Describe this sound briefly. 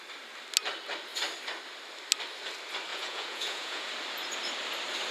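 A JR West 103 series two-car electric train running over the track.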